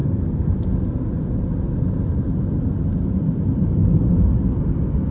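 Steady low rumble of a car on the move, road and engine noise heard from inside the cabin, with one faint click about a second in.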